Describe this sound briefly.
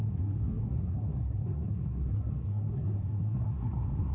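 Steady low rumble of an Airbus A350-1000's Rolls-Royce Trent XWB engines and airflow, heard inside the cabin while the airliner climbs out after takeoff.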